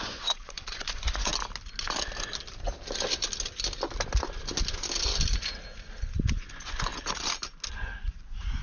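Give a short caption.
Climbing rack of cams and carabiners jangling and clinking against each other as the climber moves, with scattered knocks throughout.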